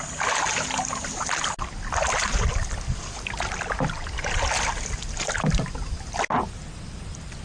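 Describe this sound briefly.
Paddle strokes from a small wooden boat.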